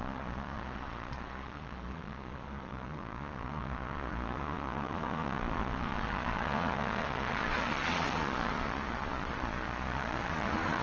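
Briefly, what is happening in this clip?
Road traffic on a multi-lane avenue, with cars passing.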